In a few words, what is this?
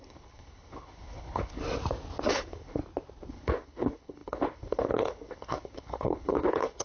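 clay chewing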